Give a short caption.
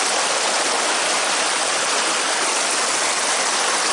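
Water rushing and spilling over a beaver dam of sticks in a small creek.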